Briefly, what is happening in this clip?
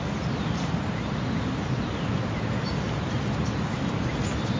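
Outdoor ambience: a steady low background noise with many short, faint bird chirps scattered throughout.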